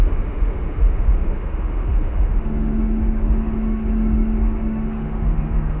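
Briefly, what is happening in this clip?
Dark ambient sound-design drone.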